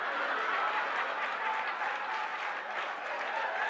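Studio audience applauding loudly and steadily, with cheering voices mixed in.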